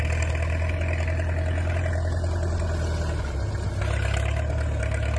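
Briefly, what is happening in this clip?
Steady engine running sound with a strong low hum.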